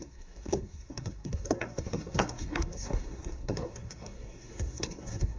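Irregular clicks and knocks from a fishing rod and reel being handled close to the microphone, over a steady low rumble.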